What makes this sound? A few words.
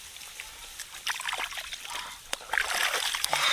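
water splashing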